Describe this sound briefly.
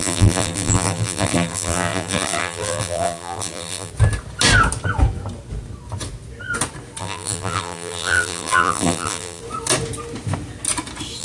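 Hand tools working on electrical cable overhead: scattered sharp clicks and snips of pliers or wire strippers on the wires.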